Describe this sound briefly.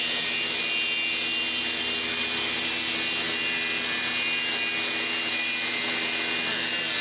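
A CNC machining centre's saw-blade head cutting through a wooden board: a steady high cutting noise with a whine, over the machine's constant hum.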